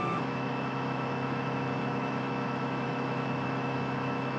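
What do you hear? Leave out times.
HH-60G Pave Hawk helicopter running on the ground: a steady high turbine whine over a rumble.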